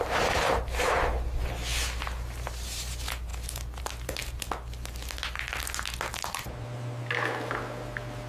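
Gloved hands stirring and scooping wet, pulp-coated cacao beans. First come a few squishy swishes, then a run of quick clicks and clatters as the beans tumble and knock together, over a steady low hum.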